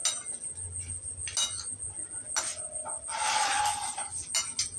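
Eating sounds: spoons clicking against plates and crisp crackers being crunched, a few sharp clicks with the loudest about one and a half seconds in and a short crackly rustle around three and a half seconds. A faint steady high-pitched tone runs underneath.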